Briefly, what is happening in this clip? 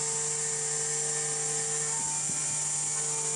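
CNC door lock boring machine running: a constant high-pitched whine from its high-speed spindle over a steady hum.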